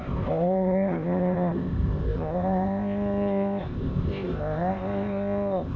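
A calf held down on the ground bawling: three long, even bawls of about a second and a half each, with a fourth starting near the end.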